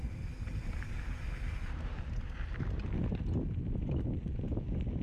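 Wind buffeting the microphone over a mountain bike's tyres rolling fast on a dry dirt trail, with short clicks and rattles from the bike starting about two seconds in.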